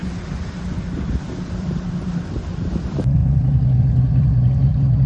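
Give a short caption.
Bass boat's outboard motor running with a steady low hum over water and wind noise.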